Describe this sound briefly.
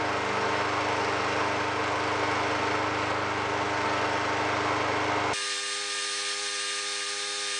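Tecumseh flathead single-cylinder engine on a walk-behind lawn mower, running steadily just after starting on freshly added used oil.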